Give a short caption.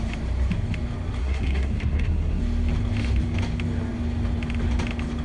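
Cabin noise of a moving New Routemaster hybrid double-decker bus: a low engine and drivetrain rumble with a steady hum, plus road noise.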